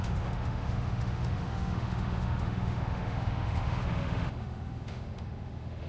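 Steady low hum of an idling vehicle engine under outdoor background noise, which drops abruptly to a quieter background about four and a half seconds in.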